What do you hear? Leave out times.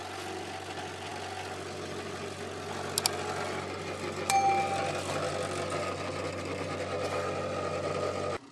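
Steady electric motor hum of a vibrating table shaking plastic roof-tile molds.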